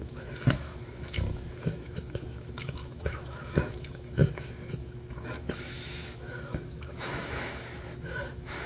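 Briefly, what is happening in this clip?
A person chewing a mouthful of noodles, faint, with many short sharp clicks and smacks scattered through the chewing.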